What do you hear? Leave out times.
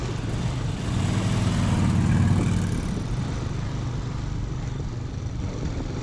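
Hero Glamour motorcycle's 125 cc single-cylinder engine running on the move, heard from the rider's seat over a steady rush of wind and road noise.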